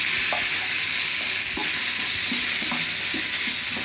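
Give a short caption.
Boiled potato cubes tipped into hot oil in a small non-stick frying pan: a brief clatter.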